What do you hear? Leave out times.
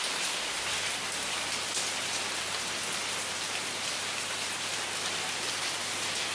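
Shallow mountain river rushing over rocks: a steady splashing of fast-flowing water.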